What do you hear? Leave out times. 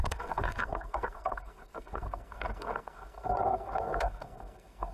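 Underwater handling noise of a speargun being worked.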